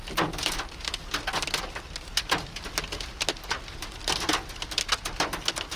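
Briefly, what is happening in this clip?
Very large hailstones pelting a moving vehicle in a dense, irregular patter.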